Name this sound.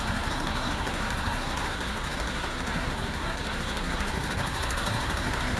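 truck engine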